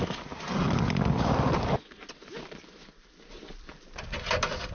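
A steady rush of air at a freshly lit kindling fire in a small metal camp stove box, lasting about a second and a half and cutting off abruptly. After that it is much quieter, with a few light clicks near the end.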